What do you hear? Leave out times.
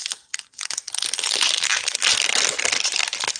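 The foil wrapper of a 2021 Panini Prizm Draft Picks football card pack being torn open and crinkled by hand.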